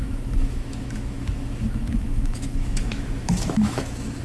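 Small scattered clicks and soft handling noise as thin metal wire is coiled by hand around a wire-wrapped ring band. One sharper click comes a little under four seconds in.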